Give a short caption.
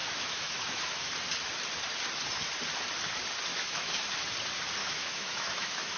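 Heavy hailstorm: hail falling hard with rain, a dense steady hiss of many small impacts.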